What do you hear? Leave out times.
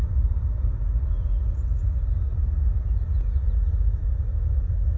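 Steady low rumble of road traffic.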